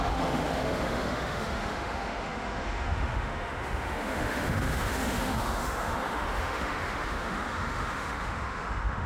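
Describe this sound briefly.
Vehicles passing by one after another, about three passes, each swelling and fading away.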